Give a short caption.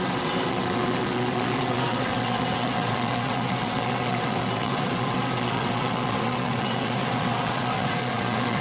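Sawdust grinding plant running: an electric-motor-driven impact pulverizer, with a ribbon mixer, giving a loud, steady machine noise with several steady humming tones.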